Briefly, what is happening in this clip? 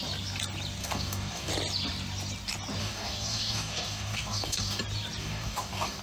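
Close-up eating sounds: chewing and mouth clicks with scattered sharp clicks.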